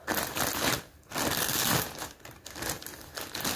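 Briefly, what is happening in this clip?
Clear plastic packaging crinkling in irregular bursts as hands handle a packaged folded fabric.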